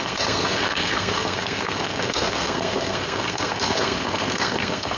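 Thick chicken karahi curry sauce bubbling over high heat, nearly ready, with a ladle stirring through it: a steady bubbling sizzle with scattered sharp pops.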